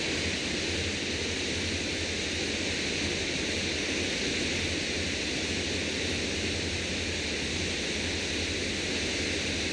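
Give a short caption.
Steady rushing of water pouring over a dam spillway, with a low hum underneath.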